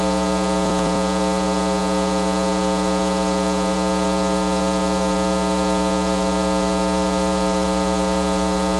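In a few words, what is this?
electrical hum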